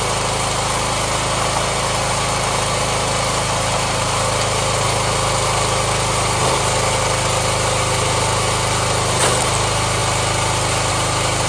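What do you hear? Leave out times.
Small gas engine of a hydraulic log splitter running steadily.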